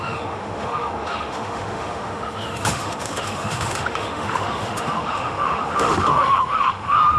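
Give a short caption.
A crowd of gulls calling over and over, their short cries overlapping as they gather over a fishing boat for fish thrown back into the sea.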